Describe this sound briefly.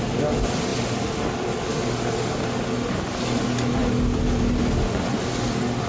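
Passenger speedboat's engine running at a steady pitch under way, with wind and rushing water against the hull.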